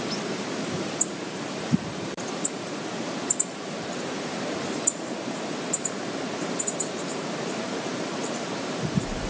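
Steady rushing of river water, with brief high chirps scattered every second or so.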